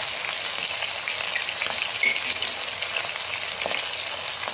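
Semolina-coated prawns deep-frying in hot oil in a wok, now cooking on their second side: a steady sizzle with scattered crackles and pops, and one louder click about two seconds in.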